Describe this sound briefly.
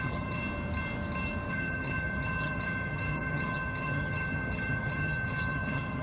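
Railroad crossing warning bell ringing steadily while the crossing stays activated with its gates down and no train present, a crossing malfunction.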